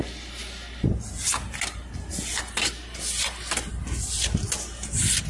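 Pokémon trading cards being flicked through one at a time in the hand: a run of short, crisp paper-card snaps and slides at an irregular pace, starting about a second in.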